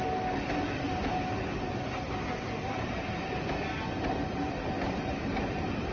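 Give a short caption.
Passenger carriages of a steam-hauled train rolling steadily past close by, a loud rumble of wheels on the rails with a clickety-clack over the joints and a steady thin whine above it.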